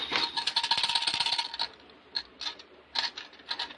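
Plastic baby rattle being shaken, a quick run of jingling rattles with a faint ringing for about two seconds, then a few separate shakes.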